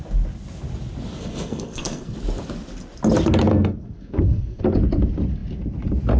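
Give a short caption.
A horse's blanket rustling as it is pulled off the pony.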